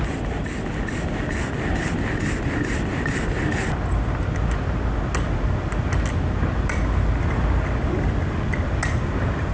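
Small hand ink brayer rolled over inked type in a press bed: a soft, steady scraping rub, with a few faint clicks.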